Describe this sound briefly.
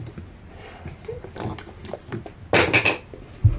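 Eating noises close to the microphone: a biscuit being bitten and chewed.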